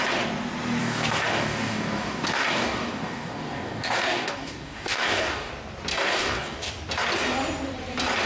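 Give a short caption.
Spot welder welding stainless steel strips onto a round basket base.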